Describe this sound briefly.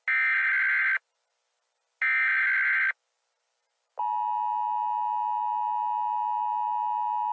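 Emergency Alert System tones for an Emergency Action Notification.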